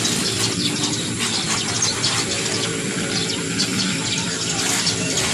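Dry rice hulls rustling and scraping as they are scooped by hand and trowel from a sack and dropped into a basin of potting mix, a continuous crackly rustle made of many quick small ticks.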